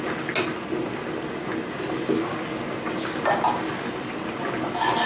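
A pot of green curry simmering with a low, steady bubbling, while utensils knock against the pot in three sharp clicks. The loudest click comes near the end.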